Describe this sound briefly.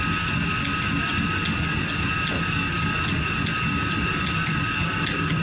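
Phoenix electric spinning wheel running steadily while cotton is spun: a continuous high motor whine with its spinning flyer, and small clicks scattered throughout.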